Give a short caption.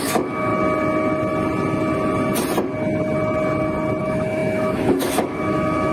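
Putzmeister concrete pump's hydraulic system running under pressure.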